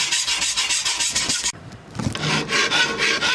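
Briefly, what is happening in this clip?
Flat hand file rasping back and forth across a steel katana blade in rapid strokes, evening out its surface. The filing comes in several stretches with brief breaks between them.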